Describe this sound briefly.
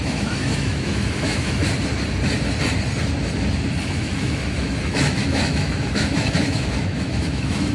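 Container flat wagons of a long electric-hauled freight train rolling past.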